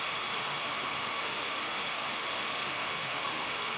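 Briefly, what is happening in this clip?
Electric angle grinder running steadily, its disc worked against a cast bronze sculpture piece held in a vise while the piece is being cleaned up and polished.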